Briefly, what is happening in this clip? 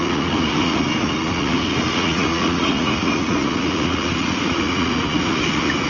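A long train of ore hopper wagons rolling past, with a steady rumble and clatter of steel wheels on the rails.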